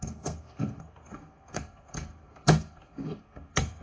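Small screwdriver driving a screw into the hop-up unit of a Tokyo Marui Mk23 airsoft pistol: a run of light, irregular clicks and taps, about three a second, with a sharper click near two and a half seconds in and another near four.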